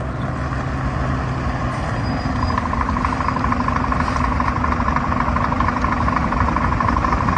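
Scania S500 truck's diesel engine running at low speed as the tractor unit pulls slowly forward, growing steadily louder as it approaches. A steady whine joins in about two seconds in.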